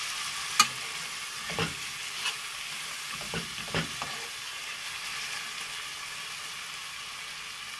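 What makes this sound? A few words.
frying food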